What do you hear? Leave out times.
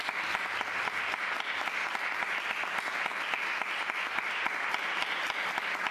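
Audience applauding.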